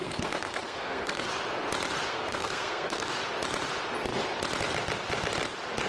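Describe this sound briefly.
Blank-firing rifles and a belt-fed machine gun in a staged WWII firefight: irregular single shots and rapid bursts of gunfire, crackling on with little pause.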